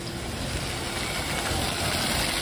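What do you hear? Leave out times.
A car driving slowly past on a slush-covered street.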